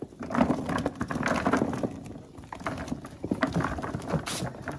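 Cut radish sticks tumbling from a metal pan into a plastic bucket: a dense, uneven clatter of light knocks as the pieces land on the plastic and on each other.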